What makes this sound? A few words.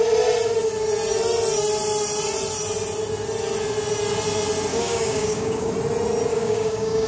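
quadcopter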